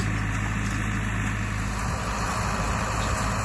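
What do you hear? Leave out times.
Diesel engines of a JCB 3DX backhoe loader and a Mahindra 575 DI tractor running steadily while the backhoe digs and loads soil. A few short knocks and clatters, from clods of earth dropped into the tractor's trolley, stand out over the engines.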